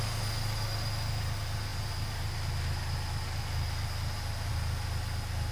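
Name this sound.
car engine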